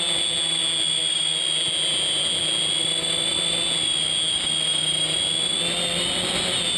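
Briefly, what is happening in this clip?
FPV quadcopter's electric motors and propellers whining, heard from the onboard camera, their pitch wavering up and down as the throttle changes.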